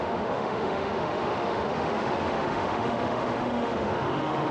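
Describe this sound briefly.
Steady road traffic noise from passing cars.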